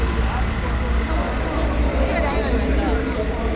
Jinan Rd., Zhongzheng Dist. - speech
Occupy Taiwan Legislature, Walking through the site in protest, Traffic Sound, People and students occupied the Legislature
Binaural recordings